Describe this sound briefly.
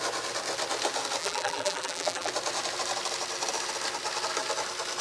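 Mechanical sand-drawing machine running steadily: its drive and gear train (a 36-tooth pinion turning a 74-tooth magnet gear inside a 150-tooth ring gear) give an even, continuous whir with a fast fine rattle, while a magnet-pulled steel ball rolls through the sand.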